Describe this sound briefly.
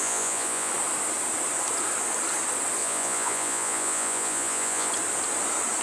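Steady rush of water running into a rock pool in a gorge, with a continuous high insect chorus over it.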